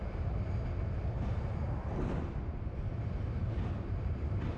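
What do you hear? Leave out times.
Passenger train running on the rails.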